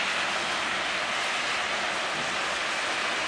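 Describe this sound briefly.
Steady hiss of road traffic passing on a snowy, slushy street, an even wash of tyre noise with no single vehicle standing out.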